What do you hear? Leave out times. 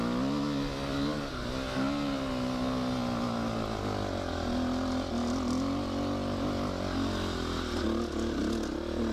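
2009 KTM 250 XC-F dirt bike's four-stroke single-cylinder engine pulling hard under load up a steep dirt hill climb.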